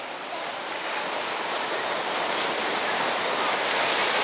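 Ocean surf breaking and washing up the sand, a steady rush of water that swells louder toward the end.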